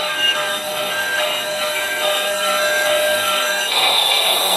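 Battery-powered toy train running on a plastic track toward the microphone, its motor whirring and wheels rolling and rattling, getting gradually louder as it approaches.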